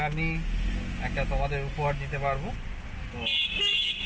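Voice over a low street rumble, then a short, high-pitched vehicle horn toot near the end.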